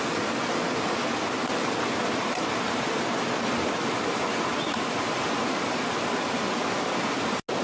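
Steady rushing outdoor background hiss, like running water, with a few short sharp clicks at about 1.5, 2.5 and 4.5 seconds in. The sound drops out for an instant just before 8 seconds, at a cut.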